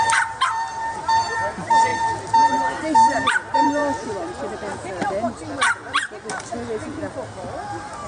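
Dogs barking in short single and double barks, about five in all, over crowd chatter. A steady high tone pulses in short repeated beeps until about three seconds in.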